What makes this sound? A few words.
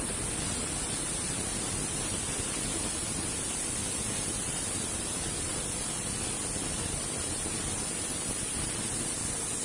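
pressure cooker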